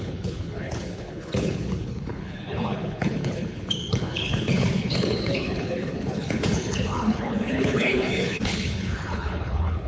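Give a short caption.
Spikeball game: repeated sharp smacks of the small ball being hit by hand and bouncing off the round net, irregularly spaced, with players' voices calling out, echoing in a large gym hall.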